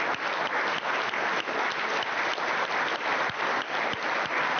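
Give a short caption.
Large audience clapping in sustained, steady applause.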